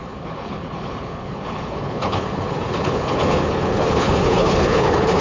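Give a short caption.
Kiya diesel inspection railcars crossing a steel girder bridge.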